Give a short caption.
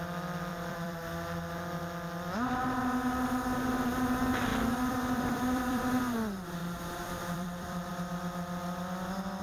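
Blade 350 QX quadcopter's four electric motors and propellers, recorded from a camera mounted on the airframe: a loud, steady buzzing whine with many overtones.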